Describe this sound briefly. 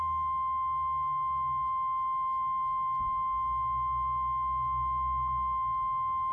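Steady 1 kHz line-up test tone of the kind recorded with colour bars on videotape: one unbroken pure beep at an even level.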